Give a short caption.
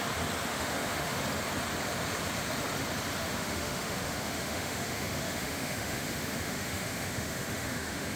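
Steady rushing of a mountain creek, an even wash of water noise with no breaks.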